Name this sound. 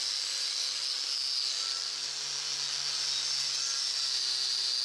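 angle grinder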